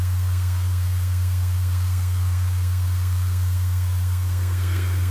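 A steady, unbroken low hum.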